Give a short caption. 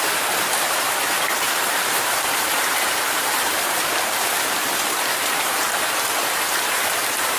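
Steady rainfall: an even hiss of rain with scattered ticks of single drops.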